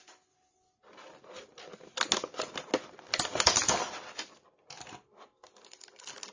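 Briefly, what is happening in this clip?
Clear plastic blister packaging and thin plastic wrap being handled: crinkling and crackling in short spells.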